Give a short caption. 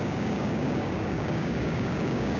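1960 Mercury Merc 700 two-stroke outboard driving a boat at speed, its note buried in a loud rush of wind and water.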